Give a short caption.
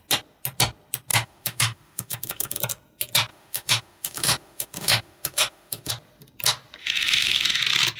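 Small magnetic balls snapping and clicking together as they are placed, with many sharp clicks in quick, uneven runs.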